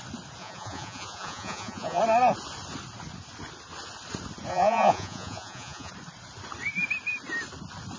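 Men's drawn-out shouted herding calls of "vino" to cattle, two loud calls a few seconds apart and a shorter high call near the end.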